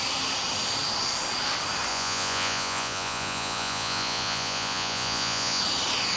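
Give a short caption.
Electric 450-size RC helicopter (EXI-450) hovering low: a steady high whine from the motor and gears over the whoosh of the rotor blades, its pitch rising and falling as the throttle changes.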